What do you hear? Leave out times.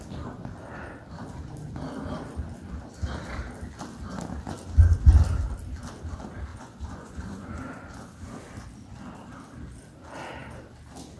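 Horse's hoofbeats on the sand footing of an indoor arena as it moves along at an easy pace.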